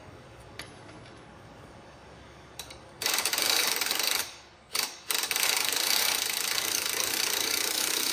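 Cordless impact wrench hammering on the bolt of the engine's dogbone (pendulum) mount to break it loose. It goes in a burst of a little over a second about two and a half seconds in, a brief blip, then runs steadily for about three seconds.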